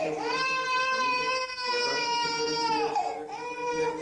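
A baby crying in long, held wails, breaking off for breath just after the start and again about three seconds in.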